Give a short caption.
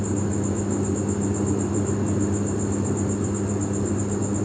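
A steady, high-pitched, finely pulsing trill with a low hum beneath it. The scissors cutting the card make no distinct snips.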